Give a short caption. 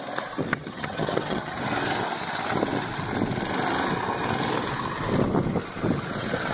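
Small petrol engine of a Red Fox LXT go-kart running as the kart is driven.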